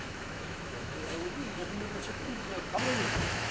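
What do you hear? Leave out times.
Vehicle engine idling amid street noise, with indistinct voices in the background.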